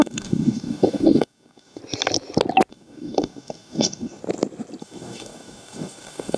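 Underwater handling noise from a camera inside a shark-diving cage: irregular knocks, bumps and muffled water movement as it swings against the cage and the diver's hands. The sound cuts out for a moment about a second in, and a faint high steady whine comes in near the end.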